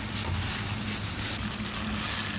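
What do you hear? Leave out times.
Steady hiss with a faint low hum, and soft rustling and light taps from plastic-gloved hands laying thin lotus root slices onto a ceramic plate.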